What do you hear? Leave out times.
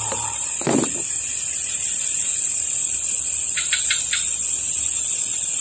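Steady high-pitched chorus of crickets and other night insects.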